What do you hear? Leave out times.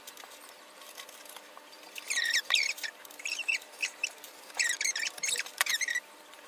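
Scissors snipping through fabric: a few scattered cuts.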